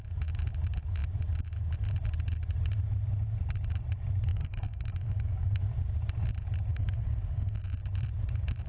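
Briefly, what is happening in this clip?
Polaris Sportsman 570 ATV's single-cylinder engine running steadily on the move, a deep continuous rumble, with frequent sharp clicks and rattles as the quad rolls over the rocky dirt trail.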